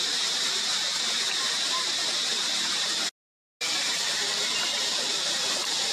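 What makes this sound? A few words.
ambient noise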